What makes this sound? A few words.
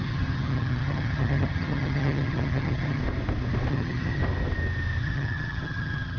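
motorcycle engine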